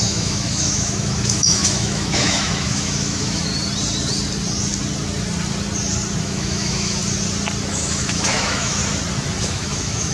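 Outdoor ambience: a steady low rumble, with faint high-pitched buzzing or calls repeating about once a second, and one sharp click about one and a half seconds in.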